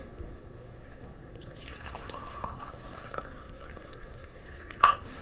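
Tea poured from a jug into a mug: a faint splashing pour lasting about two and a half seconds, starting about one and a half seconds in. A short sharp sound near the end.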